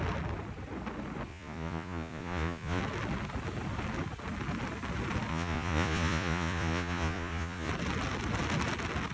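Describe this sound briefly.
Wind rushing over a phone's microphone on a moving motorbike, a dense steady rush with road and traffic noise underneath that swells and eases with speed.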